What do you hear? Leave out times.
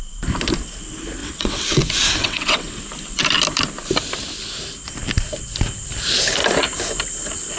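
Hands handling fishing tackle, threading line and a hook through a coiled spring bait feeder, with scattered small clicks and rustles over a faint steady high-pitched tone.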